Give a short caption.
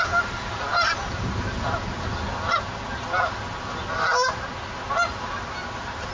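Canada geese honking.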